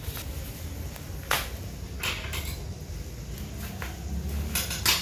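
Black plastic bubble-wrap packaging being pulled and cut open with scissors: rustling and crinkling plastic with a few sharp crackles, the loudest near the end.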